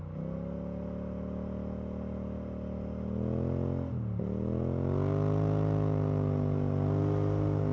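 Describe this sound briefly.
BMW C650GT maxi-scooter's parallel-twin engine through an Akrapovic exhaust, heard from the rider's seat while riding. It runs at a steady cruise, with the revs dipping and picking up again a few times.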